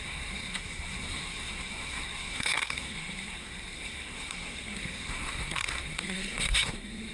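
Inflatable banana boat skimming over choppy sea under tow: rushing water and wind on the camera over a steady low hum, with loud splashes of spray about two and a half seconds in and twice more near the end.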